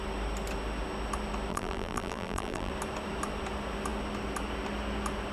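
Light, short clicks from computer controls at the desk, about two a second, over a steady low electrical hum.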